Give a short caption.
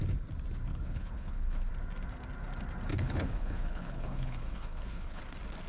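Rain falling on a car, heard from inside, with the car's engine running low underneath.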